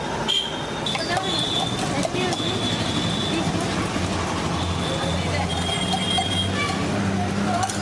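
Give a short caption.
Busy street din of motor traffic.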